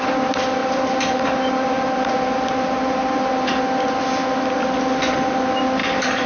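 Scattered light clicks and taps of steel rod being handled and set into a bench vise, over a steady hum.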